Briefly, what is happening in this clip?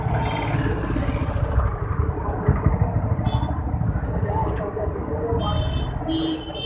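Busy city street ambience.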